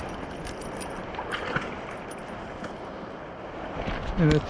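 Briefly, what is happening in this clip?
Fast mountain river rushing over rapids, a steady roar of water.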